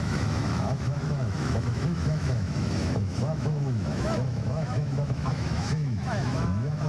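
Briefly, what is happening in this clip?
Trail motorcycles (dirt bikes) racing around a dirt grasstrack circuit, their engines revving up and down again and again as the riders accelerate and shift.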